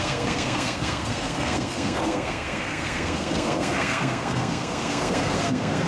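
Docklands Light Railway train running into the station close by, its wheels clattering over the points in repeated clicks and knocks.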